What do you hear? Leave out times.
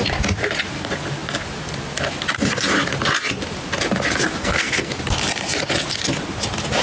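Plastic phone cases and paper stationery being handled and packed: an irregular run of light plastic clicks and taps mixed with paper and card rustling.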